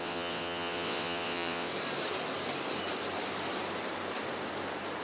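A large flock of sandpipers in flight low over the water makes a steady rushing hiss. A brighter, high twittering swells about half a second in and fades after about three seconds.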